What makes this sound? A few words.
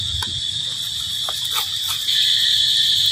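insects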